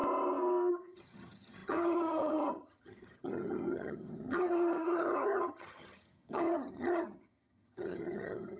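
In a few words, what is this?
dog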